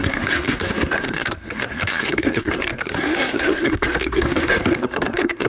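Handling noise right on a small camera's microphone: continuous scraping, rubbing and knocking as the camera is picked up and moved about, with a low rumble underneath.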